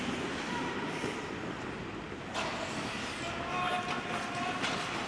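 Ice hockey play on a rink: a steady noise of skate blades on the ice, with a sharp knock about two seconds in and a lighter one near the end.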